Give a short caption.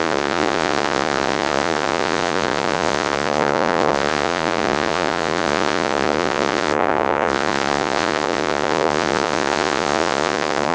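Wind rushing over the microphone of a camera on a moving motorcycle, swelling and easing in gusts, with the motorcycle's engine running underneath at road speed.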